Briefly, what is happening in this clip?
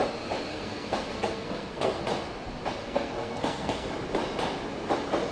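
Hankyu 8000 series electric train pulling out of a station and gathering speed.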